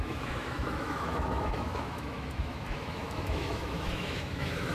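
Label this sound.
engine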